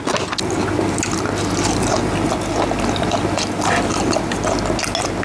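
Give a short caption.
A man chewing mouthfuls of cold mixed vegetables and braised meat close to a clip-on microphone, with many small sharp clicks of chewing.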